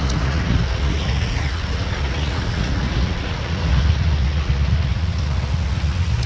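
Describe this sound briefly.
Wind buffeting the microphone.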